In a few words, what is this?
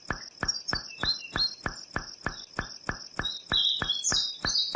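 birds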